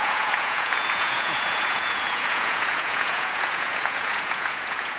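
Large arena audience applauding steadily, the clapping easing off near the end.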